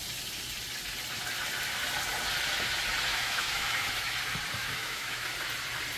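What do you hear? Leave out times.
Chicken pieces sizzling in hot oil in a frying pan as they brown.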